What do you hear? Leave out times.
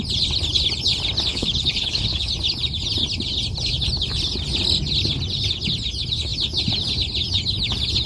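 A brood of chicks peeping continuously, many high chirps overlapping into one steady chatter as they scramble for black soldier fly larvae.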